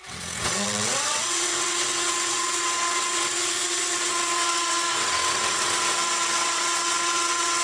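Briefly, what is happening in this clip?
Cordless drill driving a long half-inch masonry bit into the brick wall.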